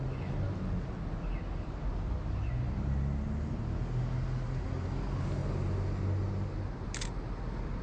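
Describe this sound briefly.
City street traffic: a steady wash of passing cars with a low engine rumble.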